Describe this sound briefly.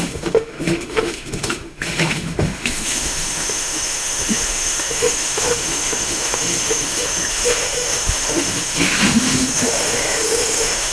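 Kitchen tap running into a plastic popcorn bucket in the sink as it is rinsed out with soapy water.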